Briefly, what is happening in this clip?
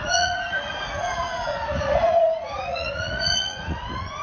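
Police car siren wailing.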